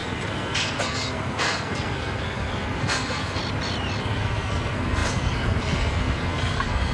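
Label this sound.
diesel machinery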